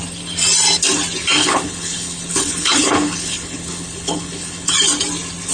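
Sliced onions sizzling in hot ghee in a pressure cooker, stirred with a metal spoon that scrapes against the pot in irregular strokes. The onions are just starting to soften on their way to golden brown.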